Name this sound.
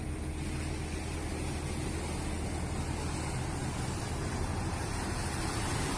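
ambient noise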